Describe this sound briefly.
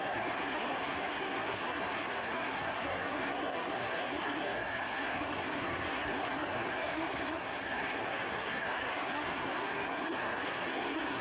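Mixed freight train of open wagons and a hopper wagon rolling past close by: a loud, steady rumble and clatter of steel wheels on the rails.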